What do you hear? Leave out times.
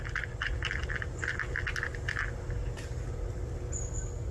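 Two cats crunching dry kibble from a plastic tray: quick runs of fine crunching clicks, with pieces of food rattling against the plastic. The crunching comes in bouts.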